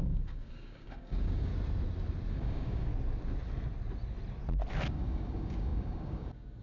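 Dirt bike engines running loud and close as riders go past, with two sharp loud knocks, one near the start and one about four and a half seconds in.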